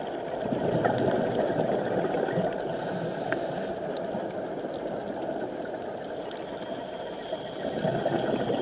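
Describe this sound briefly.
Scuba diver breathing through a regulator underwater.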